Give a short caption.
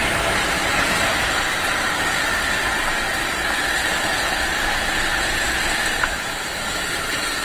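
Honda XR250's single-cylinder four-stroke engine running steadily under way, mixed with wind and road noise.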